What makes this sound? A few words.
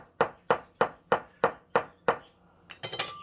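hammer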